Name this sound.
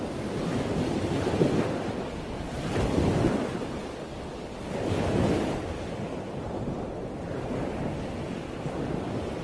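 ocean waves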